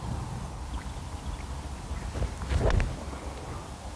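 A five iron striking a golf ball off the fairway: a single sharp click about three seconds in, otherwise only faint open-air background.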